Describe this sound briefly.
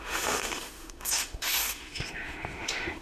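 Close-up eating sounds.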